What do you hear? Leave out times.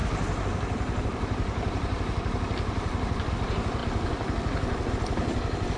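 Honda CB300R's single-cylinder engine running at a steady cruising pace while riding, mixed with wind and road rush.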